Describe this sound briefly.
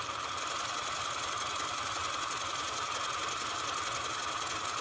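Small Sterno-fired Robert Fulton Line vertical oscillating steam engine running steadily under steam, a fast, even mechanical clatter.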